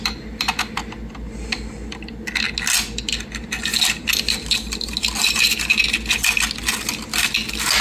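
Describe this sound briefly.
Plastic fidget star being worked by hand, its nested star-shaped layers clicking, rattling and scraping against each other as they slide and collapse, in irregular bursts.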